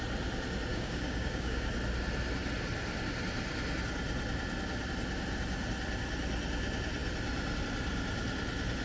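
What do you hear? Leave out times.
Wheel repair lathe cutting a wheel: a steady high machine whine over a low rumble, its pitch shifting slightly as the cut goes on.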